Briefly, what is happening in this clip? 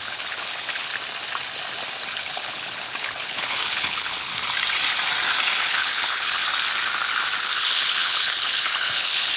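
Hot oil in a frying pan: a faint sizzle around garlic cloves.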